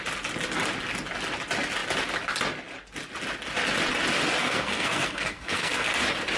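Gift wrapping paper rustling, crinkling and tearing as a present is unwrapped by hand, with a sharp crackle nearly two and a half seconds in.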